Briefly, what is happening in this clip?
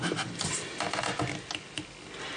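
A knife blade clicking and scraping against a netbook's plastic memory-bay cover and casing as it is pried at the seam.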